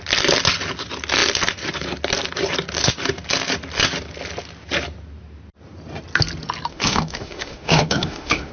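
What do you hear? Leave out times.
Hands squeezing and kneading slime: a steady stream of wet squelches, sticky clicks and pops.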